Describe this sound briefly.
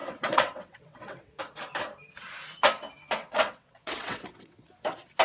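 Dry coconut shells being set down and shifted on a metal sheet inside a metal basin: a string of irregular hollow knocks and scrapes.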